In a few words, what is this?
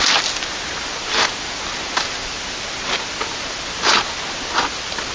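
footsteps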